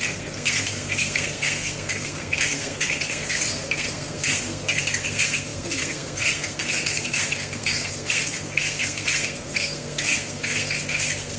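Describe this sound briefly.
A group of people playing small hand percussion together in a free improvisation: shakers, clappers and small metal percussion rattling and clicking in a dense, continuous clatter.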